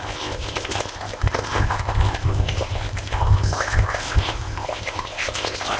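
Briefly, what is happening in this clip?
Canoe paddling: a paddle dipping and splashing in the lake water, with wind on the microphone.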